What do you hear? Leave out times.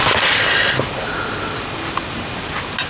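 Light handling noises of small craft tools on a work table.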